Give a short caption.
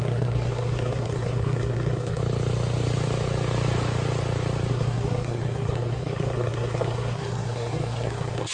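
Steady rain falling, an even hiss.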